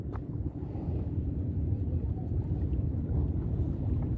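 Wind buffeting the microphone at the sea's edge: a heavy, uneven low rumble that rises and falls.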